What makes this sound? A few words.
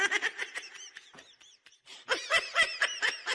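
laughter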